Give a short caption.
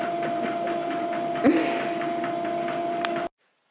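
Electric treadmill running: a steady motor whine over the belt's hum, with a few sharp knocks on the deck.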